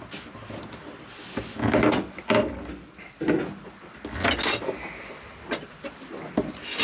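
Braided Dyneema rope rubbing and sliding over a wooden tabletop as it is handled and pulled through an eye splice, with a few sharp knocks on the wood. The loudest scraping and knocks come about one and a half to two and a half seconds in.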